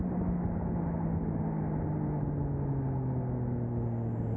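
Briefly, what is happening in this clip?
Triumph Trident 660's three-cylinder engine through a Blackwidow 200mm aftermarket exhaust while riding.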